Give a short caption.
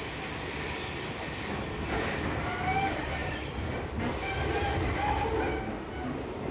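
New York City subway car, an R62 on the 3 express line, heard from inside while it runs through the tunnel with a steady rumble.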